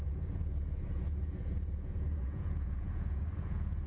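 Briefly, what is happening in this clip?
Twin Cummins QSC 600-horsepower marine diesel engines driving Hamilton jet pumps, running steadily at low speed with an even low throb.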